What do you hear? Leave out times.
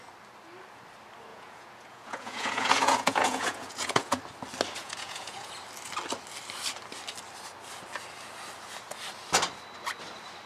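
A truck wheel and tire being stood up, rolled across the pavement and hung on the hub studs.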